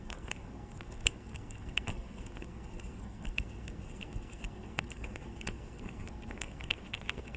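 Close-miked ASMR mouth sounds: soft, irregular wet clicks and pops, several a second, with a small cluster near the end.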